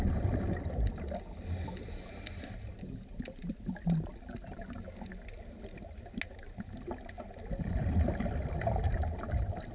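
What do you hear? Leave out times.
Scuba regulator breathing heard underwater.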